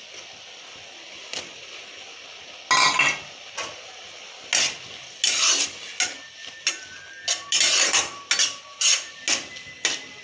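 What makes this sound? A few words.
spoon on pan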